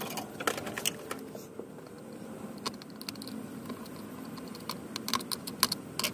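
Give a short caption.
Metal pick scratching and clicking against a Coleman stove fuel cap, prying out the hardened old cap gasket.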